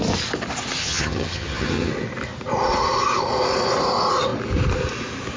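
Pages of a hardcover picture book being turned and handled: paper rustling and sliding, with a few light taps, and a louder, longer rustle about halfway through.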